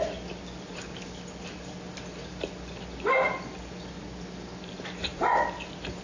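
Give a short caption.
A pet dog barking in short, scattered barks.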